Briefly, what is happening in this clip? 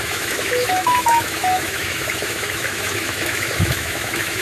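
Small stream trickling steadily, with a few soft low thumps now and then.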